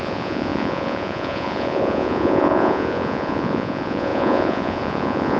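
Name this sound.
construction machinery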